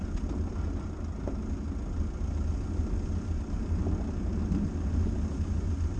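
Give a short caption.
Dacia Duster driving steadily: a continuous low engine and road rumble with no sharp changes.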